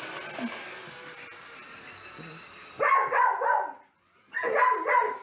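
Carolina Dog–Basenji mix barking excitedly in play, in two short bursts in the second half. A high, thin, steady whine comes before them.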